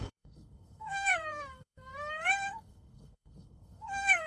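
A domestic cat meowing: three long, drawn-out meows, the first and third sliding down in pitch and the second sliding up.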